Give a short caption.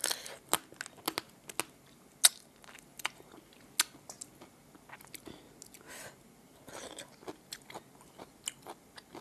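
Close-miked eating sounds of raw blue swimmer crab being eaten by hand: wet chewing, sucking and lip smacks, with many sharp clicks and a few longer, noisier sounds scattered throughout.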